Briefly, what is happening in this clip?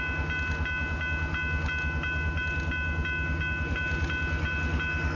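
Diesel freight locomotive approaching, its engine rumble growing steadily louder as it nears.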